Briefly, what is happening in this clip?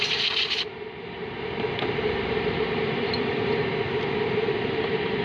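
Stiff brush scrubbing and scraping scooter CVT parts (clutch shoes and pulley) in a tray of fuel.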